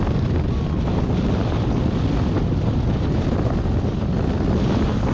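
Wind buffeting the microphone: a loud, steady, low rush of noise.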